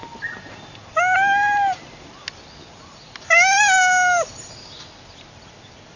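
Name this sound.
cat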